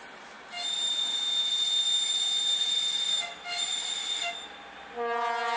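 Horns of the Soviet-built M62-type diesel locomotive T 679 1168. A shrill high whistle sounds for about three seconds, breaks briefly, then gives a shorter blast. About five seconds in, a deep low horn starts and is held.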